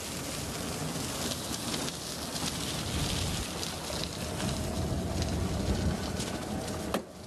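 Velomobile rolling along an asphalt bike path: a steady crackling road and tyre noise with rattles from the shell. A single sharp click comes about seven seconds in, and faint squeaks near the end.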